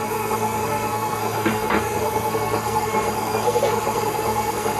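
KitchenAid tilt-head stand mixer running steadily, its beater turning butter in the stainless steel bowl, with a couple of light knocks about two seconds in.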